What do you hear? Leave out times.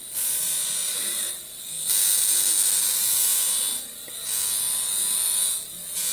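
Darsonval high-frequency electrotherapy device at full power, its glass comb electrode drawn through the hair: a high-pitched electric buzz from the discharge into the scalp.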